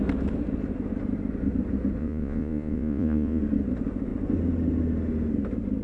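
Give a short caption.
Honda Hornet 600's inline-four engine through its aftermarket Micron exhaust, running at a steady road-going pace with a low drone.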